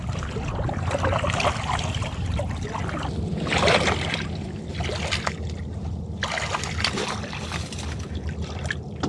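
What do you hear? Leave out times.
Paddle strokes through calm water.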